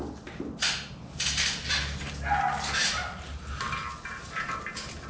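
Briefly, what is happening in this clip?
Sliced onion being laid into a disco pan: repeated rustling and knocking of handling, with three brief high whines.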